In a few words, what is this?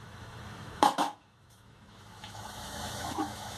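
deep frying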